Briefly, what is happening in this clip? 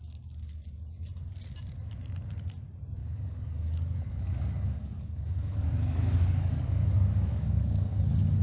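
A road vehicle passing close by.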